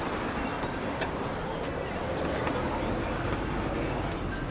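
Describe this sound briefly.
Steady traffic noise from a busy multi-lane city road.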